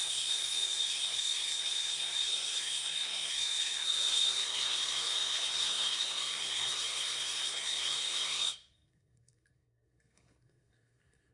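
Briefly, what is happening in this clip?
Hose-fed soldering torch burning with a steady hiss and a high whistling tone while heating a half-inch copper joint on a ball valve for sweating.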